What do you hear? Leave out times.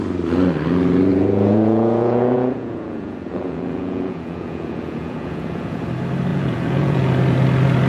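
Sports car engines revving as cars pull away one after another.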